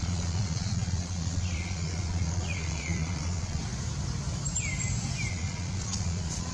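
Outdoor ambience with a steady low rumble and a steady high hiss. Short, high-pitched, falling chirp-like calls come singly and in pairs, about eight times.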